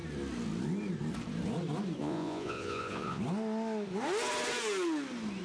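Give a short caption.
Sportbike engine revved up and let fall again and again, its pitch rising and dropping in long swoops as the bike is ridden through stunts.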